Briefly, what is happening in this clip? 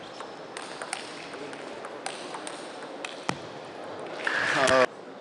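Table tennis ball clicking off bats and the table in short rallies.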